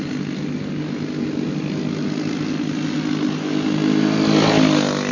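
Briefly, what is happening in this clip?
Racing go-karts' small engines running flat out as the field laps the track, a steady engine drone throughout. Karts pass close by several times, each pass swelling louder and dropping in pitch as it goes by.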